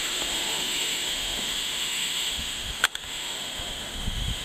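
Steam locomotive moving slowly, with a steady hiss and low rumble, and one sharp click about three seconds in.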